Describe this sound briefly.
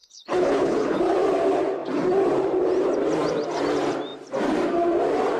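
Bear calling: a series of long calls in about five bouts.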